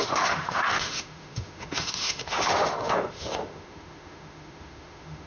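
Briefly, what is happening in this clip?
Handwritten paper cards being handled and swapped.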